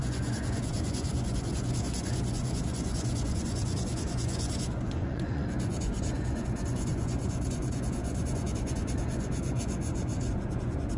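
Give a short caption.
Wooden graphite pencil shading on paper, the lead rubbing back and forth in quick, continuous strokes.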